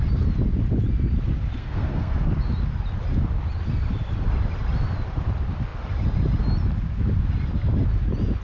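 Strong wind buffeting the microphone, a heavy, steady low rumble that swells and eases with the gusts. Faint, short high calls from the flock of seabirds over the water come through it again and again.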